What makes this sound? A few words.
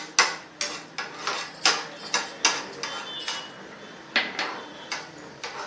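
spoon and pan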